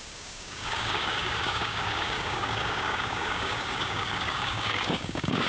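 Hot water poured from a kettle into a plastic basin in a steady stream, starting about half a second in. Near the end the pouring stops and a few short knocks follow.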